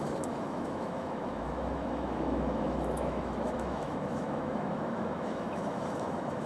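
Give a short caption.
Steady wind noise on the microphone.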